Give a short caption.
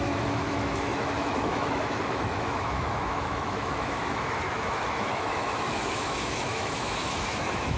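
Coaches of an express passenger train running past a platform at speed.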